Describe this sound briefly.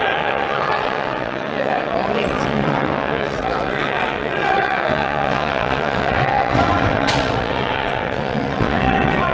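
Untranscribed voices talking in a large, echoing gym, with dodgeballs bouncing on the hard court floor now and then.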